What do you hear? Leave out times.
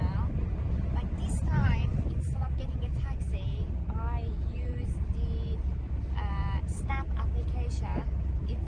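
A woman talking over the steady low rumble of a car's cabin while the car drives along.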